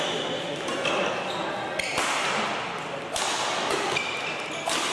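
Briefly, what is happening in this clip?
Badminton rally.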